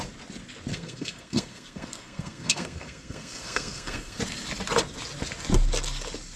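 Irregular clinks and knocks of hand tools and metal parts, with a heavy thump about five and a half seconds in.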